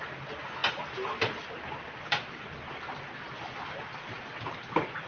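A metal spoon clinking four times against a stainless-steel tray and mixing bowl while scooping gelatin cubes, over a steady background hiss.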